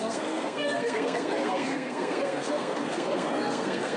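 Indistinct chatter of many people talking at once in a large indoor hall, at a steady level with no single voice standing out.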